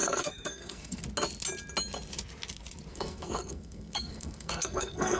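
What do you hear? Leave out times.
Clinks and knocks of a metal pot and other things being handled in a small log room.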